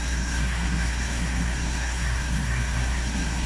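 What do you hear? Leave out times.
Large band sawmill running with a steady machine drone and hum.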